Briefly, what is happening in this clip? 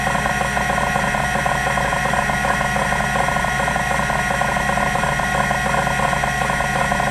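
TEAC SD-510 10 MB MFM hard drive's band stepper actuator seeking rapidly and without pause during a random-access test, a fast, even buzzing chatter over a steady high tone.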